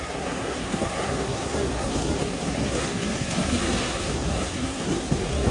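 Rough sea surf breaking and washing up a sandy beach: a steady, even wash of noise, with wind buffeting the microphone as a low, fluctuating rumble underneath.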